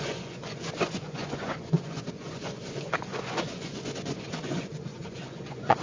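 Paintbrush strokes laying finish onto plywood: a run of soft, irregular scratchy swishes of the bristles on the wood.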